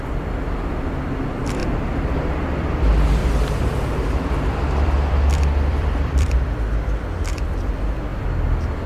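City road traffic: a steady hum of passing vehicles, with a heavier low rumble swelling about three seconds in and fading a few seconds later, and a few light ticks scattered through it.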